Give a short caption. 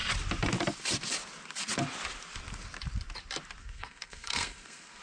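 Scattered knocks and thumps.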